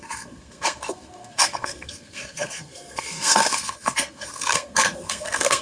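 Small scissors cutting through a cardboard toilet-paper tube: a series of faint, irregular snips and crunches of the cardboard, loudest a little before three and a half seconds in.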